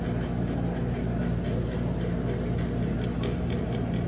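A motor running with a steady low hum, unchanging throughout.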